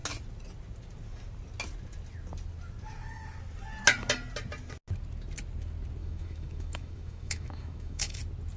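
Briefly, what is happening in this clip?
Scattered light clinks and small splashes of eggs being handled in an aluminium pot of water and set on a steel plate, with chickens clucking in the background.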